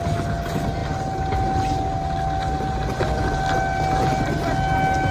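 Distant outdoor tornado warning sirens sounding the steady Alert signal: two held tones close in pitch that neither rise nor fall, over a low background rumble.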